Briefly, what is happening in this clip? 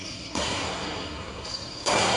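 Badminton rackets hitting a shuttlecock back and forth in a doubles rally: about six sharp hits.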